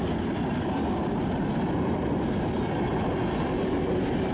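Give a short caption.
Freight train cars (covered hoppers and tank cars) rolling steadily past, their wheels rumbling and clacking over the rails, with a steady hum running underneath.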